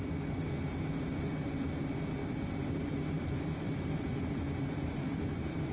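Webasto D3WZ diesel auxiliary heater of a VW Sharan 1.9 TDI running as a parking heater with the engine off, heard inside the cabin: a steady low hum with an even rush of air and a faint steady high whine.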